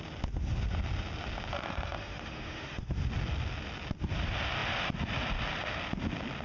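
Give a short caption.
Aerial fireworks shells bursting in the sky.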